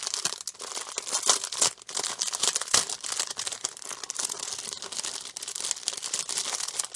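Clear plastic bag of diamond-painting drill packets crinkling continuously as it is handled, with many sharp crackles.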